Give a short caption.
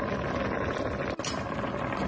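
Rice, peas and carrots simmering in chicken broth in a steel pot, bubbling steadily.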